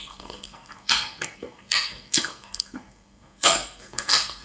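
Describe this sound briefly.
Close-miked mouth sounds of eating plantain fufu and peanut soup by hand.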